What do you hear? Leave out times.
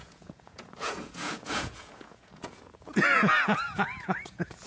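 A snow shovel's blade scraping across a concrete driveway in repeated strokes, pushing thin snow.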